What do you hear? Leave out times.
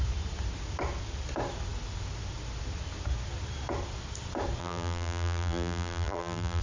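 Computer mouse clicking.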